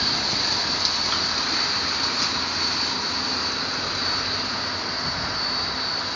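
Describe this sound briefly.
Automatic rollover car wash running: a steady rush from its rotating brushes and water spray, with a constant high whine.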